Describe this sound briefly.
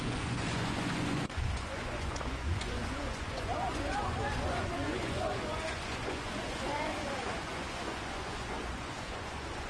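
Rain and running floodwater: a steady hiss.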